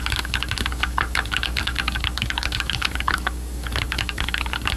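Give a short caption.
Stock Keychron Q1 knob-version mechanical keyboard with lubed Turquoise Tealios linear switches and CMK keycaps, typed on quickly in steady bursts of keystrokes with a few short pauses.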